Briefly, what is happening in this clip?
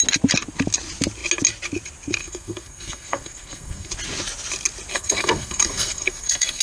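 Metal spanner working a bolt on the gearbox: bursts of quick metallic clicks and clinks.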